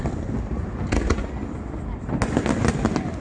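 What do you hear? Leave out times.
Fireworks going off in a rapid, irregular series of bangs and crackles over a continuous low rumble.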